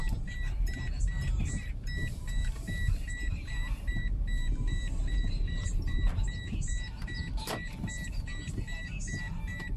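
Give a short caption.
Car cabin noise while driving slowly on a wet road: a steady low rumble of engine and tyres, with a thin, steady high-pitched tone running underneath.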